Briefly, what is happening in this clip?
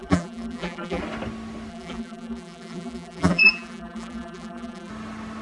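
Small tabletop egg incubator running with a steady electric hum during a test run of its egg turner.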